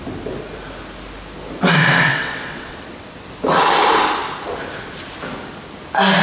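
A man breathing out hard with effort during a seated twisting core exercise: three sharp exhalations about two seconds apart, each starting suddenly and fading over about a second.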